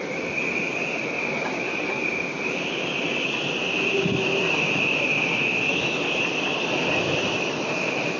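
Hurricane wind whistling at a steady high pitch, wavering and swelling slightly, over a continuous rushing hiss.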